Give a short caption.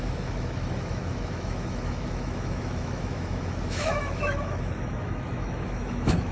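Semi truck's diesel engine idling with a steady low hum, with a few sharp knocks scattered through.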